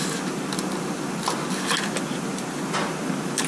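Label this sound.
screws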